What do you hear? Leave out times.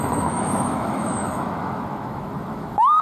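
An emergency vehicle's siren starts with a few short, sharp blasts.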